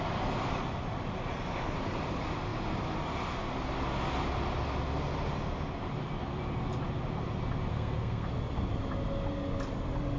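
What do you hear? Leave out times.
A 32-ton grab lorry's diesel engine running under way, heard from inside the cab with road noise, its engine note rising and falling as it accelerates and changes gear.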